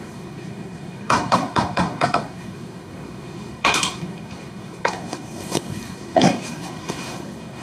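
Green plastic measuring spoon knocking against a plastic jar and bowl while scooping multani mitti powder: a quick run of about six light taps, then a few scattered knocks.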